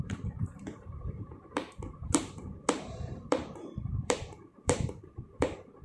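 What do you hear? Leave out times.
Hands prying open a paperboard retail box: a string of sharp, irregularly spaced clicks and snaps from the flap and fingers on the card, over a low rumble of handling.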